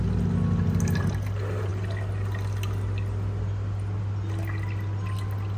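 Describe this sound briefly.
Self-service drink dispenser filling a paper cup.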